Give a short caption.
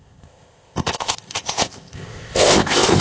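A car tyre rolling over and crushing rows of small plastic objects.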